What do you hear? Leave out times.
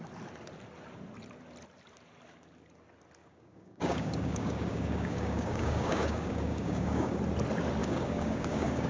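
Sea surf and wind buffeting the microphone at the shoreline.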